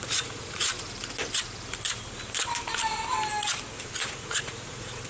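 A knife blade scraping bark off a fresh alder stick, in short rasping strokes about two a second.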